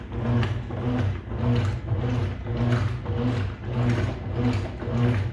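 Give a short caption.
Consul Maré Super 10 kg top-loading washing machine agitating.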